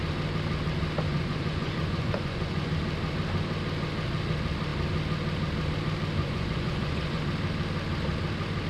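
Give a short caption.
Nissan 4.0 V6 (VQ40DE) idling steadily as it warms up, freshly fitted with new timing chains and tensioners and really quiet, with no tensioner whine.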